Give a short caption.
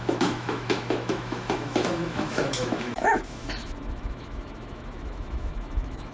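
A small dog in boots walks on a hardwood floor, its steps clicking and tapping over a steady hum.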